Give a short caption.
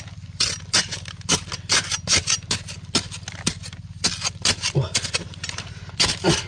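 Metal digging blade scraping and chipping into a dry, crumbly clay bank, with irregular sharp scrapes and knocks and loosened clods crumbling down.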